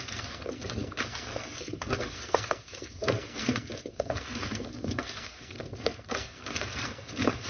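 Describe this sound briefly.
Salted, cubed Korean radish being tossed by hand in a stainless steel bowl: a continuous rustle and clatter of the cubes tumbling over each other and knocking against the metal.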